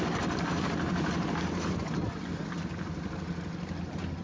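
Engine of a concrete mixer running steadily with an even low hum. It becomes quieter about two seconds in.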